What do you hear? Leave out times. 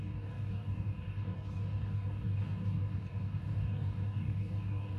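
Steady low rumble and hum of motorway traffic on the bridge deck overhead, unbroken and even throughout.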